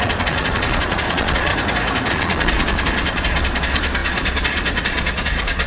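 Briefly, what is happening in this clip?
Small vertical steam engine (1.5-inch bore, 2-inch stroke) running steadily on live steam from a small vertical fire-tube boiler, its exhaust chuffing in a quick, even beat with a steady hiss of steam.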